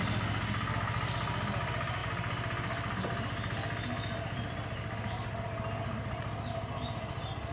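An engine running steadily with a low rumble, slowly fading, with a steady high whine and a few faint bird chirps over it.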